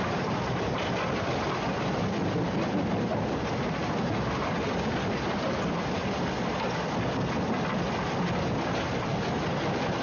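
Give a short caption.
Crushers and conveyors of an ore-processing plant running together: a loud, steady mechanical rattle and rumble that holds even throughout.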